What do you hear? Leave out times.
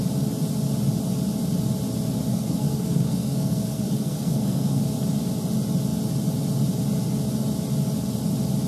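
A steady, even hum with several fixed low tones that never changes in level or pitch.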